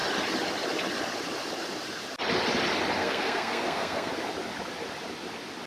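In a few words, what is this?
creek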